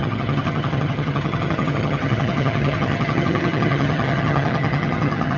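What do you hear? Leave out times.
Compact mini excavator's small engine running steadily with a fast, rattling beat while the boom and bucket are worked.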